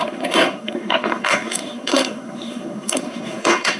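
Hard plastic clicks and knocks from a small fruit-slice slime tub being opened and handled: about eight sharp, irregular taps as the lid and tub are worked and the slime is lifted out.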